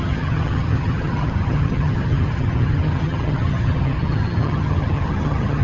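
Steady low outdoor rumble with an even hiss above it. The deepest part eases off about four and a half seconds in.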